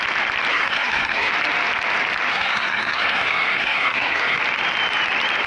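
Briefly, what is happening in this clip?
A large crowd applauding steadily: dense, even clapping from thousands of hands.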